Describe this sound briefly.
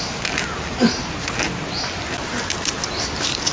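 Golden carp being scaled against the upright blade of a boti: irregular sharp clicks and short scrapes as the scales are torn off.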